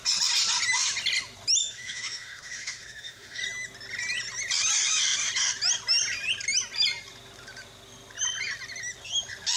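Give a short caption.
A flock of rainbow lorikeets squawking and chirping.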